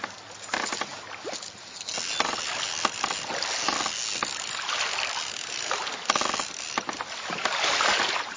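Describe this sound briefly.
Choppy sea water slapping and splashing against a plastic fishing kayak's hull in irregular strokes.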